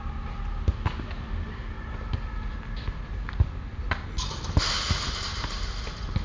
a reminder of the vibrant city
Deutschland, 8 May 2004, 17:00